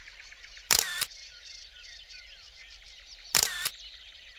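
Two shutter sounds from a Nikon Coolpix compact camera taking photos, about a second in and again about two and a half seconds later. Between them, many small songbirds sing and chirp steadily in the background.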